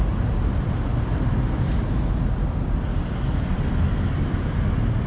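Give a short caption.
Steady city street traffic: cars and buses driving past, with road noise and engine hum.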